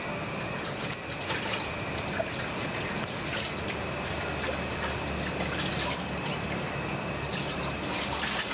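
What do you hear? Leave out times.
Marinade boiling hard in a stainless steel saucepan on a gas burner: a steady bubbling, with occasional faint ticks.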